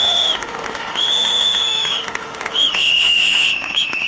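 Shrill whistles blown in long blasts of about a second each, the last one warbling, over a crowd clapping and cheering.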